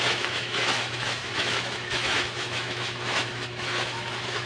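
Plastic courier bag and plastic packaging rustling and crinkling irregularly as hands rummage inside, over a steady low hum.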